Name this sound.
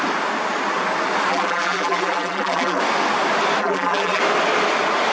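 train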